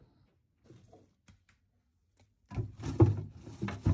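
Clear plastic food-storage containers being handled and put into a fridge. A few light clicks are followed, about three seconds in, by a dense run of plastic rustling and clattering against the fridge's shelves and drawers.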